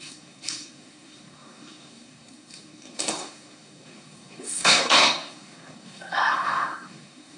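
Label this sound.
scissors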